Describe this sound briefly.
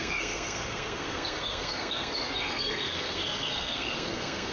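Songbirds singing outdoors: scattered short chirps and whistled phrases over a faint steady hiss.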